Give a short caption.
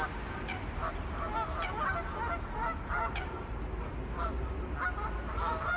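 Geese honking repeatedly, many short calls one after another, over a low steady rumble.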